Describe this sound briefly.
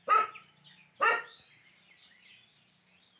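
A dog barking in short single barks and pairs, about seven in all.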